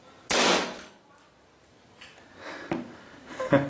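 APS ACP Glock-type CO2 gas-blowback airsoft pistol firing a single shot about half a second in: a sharp report that dies away over about half a second. A smaller sharp knock follows about half a second after it.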